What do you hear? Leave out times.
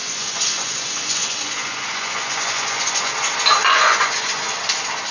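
Peas and masala frying in oil in a kadai, a steady sizzle, with a metal spatula scraping and stirring against the pan a few times.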